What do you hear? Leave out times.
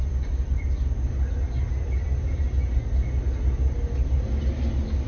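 Scania P410 truck's diesel engine idling steadily, a low rumble heard from inside the cab.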